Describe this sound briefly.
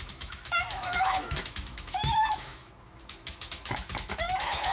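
Black-and-tan Shiba Inu whining and yowling at the camera.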